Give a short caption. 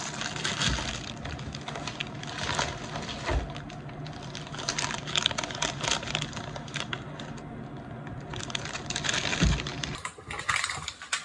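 Plastic shopping bags and food packaging rustling and crinkling in irregular bursts as groceries are unpacked.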